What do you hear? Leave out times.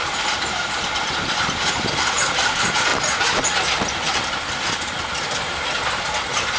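Resort tram running steadily over a paved stone path: its engine runs and the carriage rattles, with many small clicks and knocks throughout.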